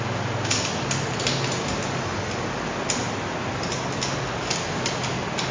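Light, irregular metallic clicks and ticks from a small hand tool working the bolts of a mountain bike's disc brake caliper during a pad adjustment, over a steady low hum.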